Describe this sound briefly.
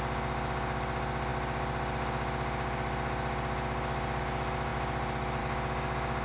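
An engine idling steadily: a constant drone with no change in speed or pitch.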